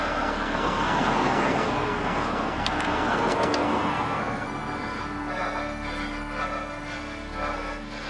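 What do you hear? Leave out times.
Steady road and wind noise from a moving road bicycle.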